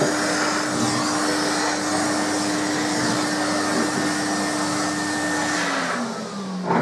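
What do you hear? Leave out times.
Vacuum cleaner running steadily, its plastic nozzle sucking dust from inside a desktop PC case.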